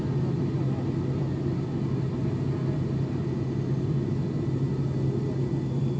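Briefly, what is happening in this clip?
ATR 72 turboprop engines and propellers heard from inside the passenger cabin during the approach to landing: a steady low hum over a constant rushing drone.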